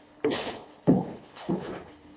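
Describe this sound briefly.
Footsteps and shoe knocks on bare wooden floorboards and exposed joists: about seven irregular wooden thuds and clunks.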